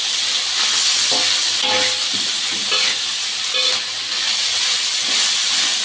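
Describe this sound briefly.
Shellfish and vegetables sizzling in a hot wok.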